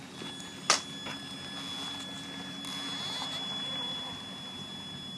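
Traxxas Summit RC crawler's electric motor and gear drive running slowly, with a steady high-pitched whine. A single sharp knock comes about half a second in.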